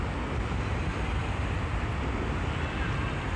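Steady outdoor noise dominated by wind rumbling on a smartphone microphone.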